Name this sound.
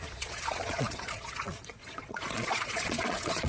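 water splashing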